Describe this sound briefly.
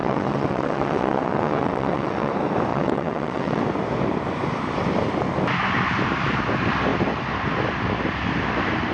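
Lockheed C-130H Hercules's four Allison T56 turboprop engines and propellers running loud and steady as the aircraft rolls along the runway, with a steady low drone under a dense roar.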